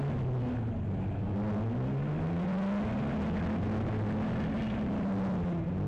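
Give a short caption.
Engines of several wrecked old banger-race cars revving up and down. Their pitches rise and fall and overlap, one car climbing while another drops.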